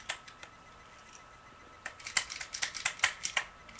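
Kitchen tongs being snapped open and shut, giving sharp clicks: a few at the start, then a quick irregular run of several clicks a second through the second half.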